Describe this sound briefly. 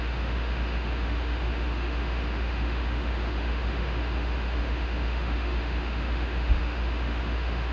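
Steady background hiss with a low hum underneath, open-microphone room noise while nothing else happens.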